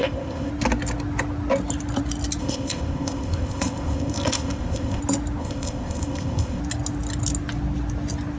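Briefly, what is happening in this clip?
Small metal hardware (a nut, lock washer and flat washer on a bolt) clinking and clicking in the hands as it is threaded and pushed through a hole in a fire juggling ring. The light clicks are scattered.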